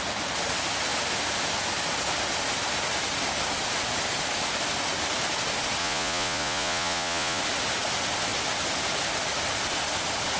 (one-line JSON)
{"title": "Guanyin Waterfall, Puli Township - waterfall and stream", "date": "2016-12-13 14:18:00", "description": "waterfalls, stream\nZoom H2n MS+ XY", "latitude": "23.99", "longitude": "121.04", "altitude": "686", "timezone": "GMT+1"}